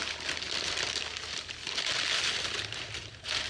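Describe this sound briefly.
Newspaper wrapping crinkling and rustling as it is pulled back from a pile of dried smoked fish.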